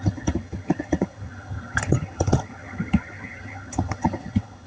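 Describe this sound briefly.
Computer keyboard typing: an irregular run of quick key clicks.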